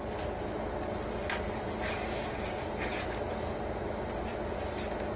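Paper and cardstock pages of a handmade junk journal rustling and sliding as they are turned and handled, in short scrapes, with one sharp tap about a second in, over a steady low room hum.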